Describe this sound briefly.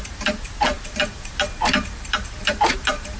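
Clock ticking.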